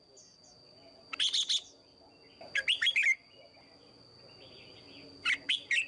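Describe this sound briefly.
Red-whiskered bulbul singing.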